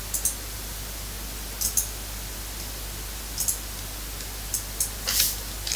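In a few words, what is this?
computer keyboard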